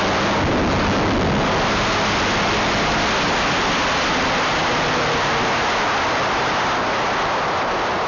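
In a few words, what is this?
ATV engine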